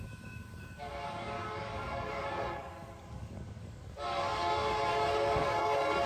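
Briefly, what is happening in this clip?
Diesel freight locomotive's air horn sounding a chord: a short blast.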